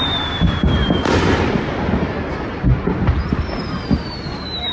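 Aerial fireworks going off at a distance: a series of dull thuds and one sharp, loud bang about one and a half seconds in, which comes just as a falling whistle ends. A second falling whistle starts about three and a half seconds in.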